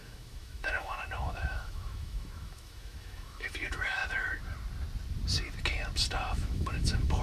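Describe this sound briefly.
A man's whispered speech, hushed and breathy.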